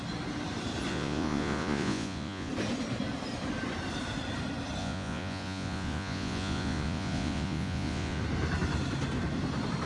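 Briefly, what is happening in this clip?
Double-stack intermodal freight train's cars rolling past, steel wheels running on the rails, steady and loud.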